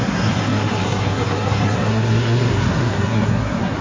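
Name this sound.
engine rumble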